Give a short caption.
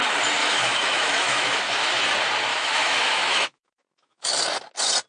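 Milwaukee Hackzall reciprocating saw cutting through a trailer jack's metal crank handle.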